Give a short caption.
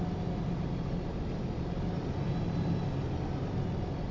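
MAN NL 283 Lion's City city bus's six-cylinder diesel idling while the bus stands still.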